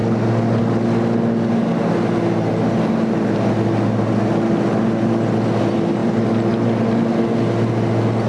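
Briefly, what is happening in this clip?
Riding lawn mower's engine running steadily while mowing, a loud low hum with a slight waver.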